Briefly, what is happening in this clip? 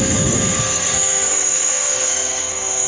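Electric CopterX 500 RC helicopter flying: a steady high motor whine and rotor tones that shift a little in pitch as it manoeuvres.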